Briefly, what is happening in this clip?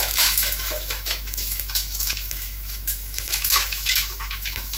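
Cuban Amazon parrot picking and clambering at a hanging woven wicker foraging ball: faint scattered crackles, clicks and rustles of dry woven willow.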